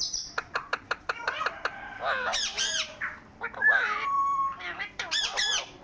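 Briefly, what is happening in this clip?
Alexandrine parakeets calling: loud, repeated harsh squawks.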